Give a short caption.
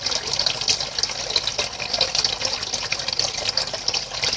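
Thin jets of water pouring into a pool of standing water: steady, unbroken splashing with a fine crackle.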